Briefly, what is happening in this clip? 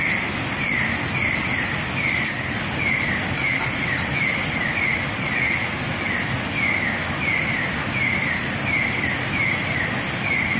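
Night-time tropical jungle ambience.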